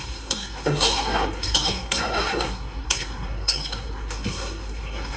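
A metal spoon and chopsticks clinking and scraping against ceramic bowls in irregular light clicks, with the sounds of people eating soup.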